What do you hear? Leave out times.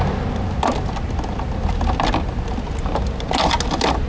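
A small rodent scrabbling inside a plastic-bottle trap: scattered clicks and taps of its movements against the thin plastic and the skewer frame.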